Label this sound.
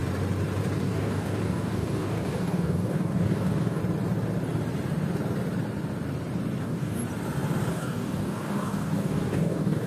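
motorcycle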